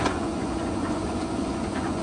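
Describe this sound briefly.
JCB backhoe loader's diesel engine running steadily under work.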